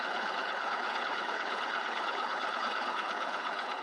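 Old crawler bulldozer's engine running steadily with a fast, even beat; the dozer is running again after being repaired.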